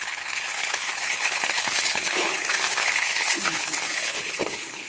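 Fish sizzling steadily on a banana leaf in a dry, oil-free pan. A few light clicks near the end as a glass lid is set on the pan.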